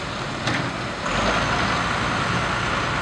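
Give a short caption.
Fire engines' engines running steadily.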